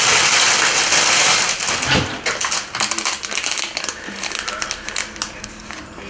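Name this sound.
plastic bag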